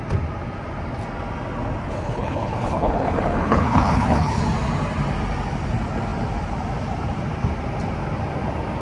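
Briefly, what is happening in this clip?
Street traffic: cars and SUVs passing on the road, with a steady rumble of tyres and engines.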